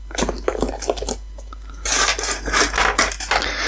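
Light irregular clicks and rustling of hands handling a foot switch's cable and its stripped wire ends.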